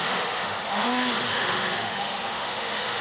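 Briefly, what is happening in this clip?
Monster truck engine running in a stadium, heard from far off in the stands.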